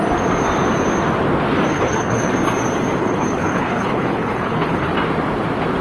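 R160B subway train braking to a stop, with a short squeal right at the start, then the steady noise of the train at a standstill with a faint high-pitched whine.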